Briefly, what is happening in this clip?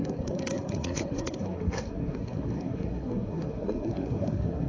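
A metal knife blade scraping and picking moss and growth off a small turtle's shell: scattered scratches and sharp little clicks, a few louder ones, over a steady low rumble.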